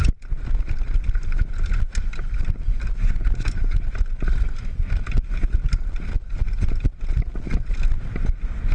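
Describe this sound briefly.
Mountain bike ridden fast down a rough dirt trail: a constant rumble of wind buffeting the camera microphone and tyres running over dirt and stones, with frequent knocks and rattles from the bike over bumps.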